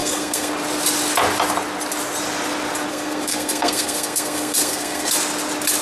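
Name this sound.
machinery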